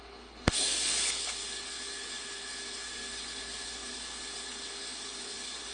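TIG welding arc struck about half a second in with a sharp crack and a brief louder crackle, then burning steadily as a hiss with a thin high whine while welding coins to a mild steel plate. A low electrical hum sits under it before the strike.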